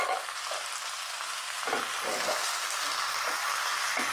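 Mixed vegetables sizzling in hot oil in a frying pan, with a steady hiss. A spoon stirs them, scraping and knocking against the pan a few times.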